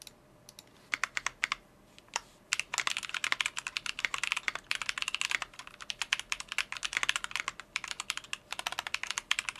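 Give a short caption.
Fast typing on a Tofu65 mechanical keyboard with a brass plate, PBT keycaps and stock Holy Panda tactile switches: dense runs of key clacks with short breaks.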